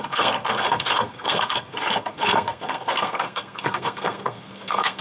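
Allen key turning a screw to bolt a steel linear rail onto a CNC 3018's gantry upright: rapid, irregular metallic clicks and rattles that thin out after about four seconds, with a few single clicks near the end.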